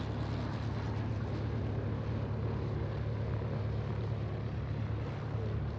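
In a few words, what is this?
aircraft engine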